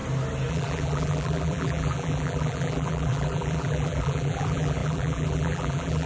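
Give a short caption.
Tour boat's engine running steadily under way, a low drone with an even pulse.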